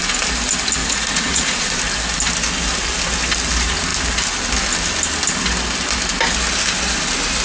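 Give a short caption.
Chicken legs sizzling in the hot baking tray of a Tefal OptiGrill: a steady hiss of fat frying, dotted with small crackles.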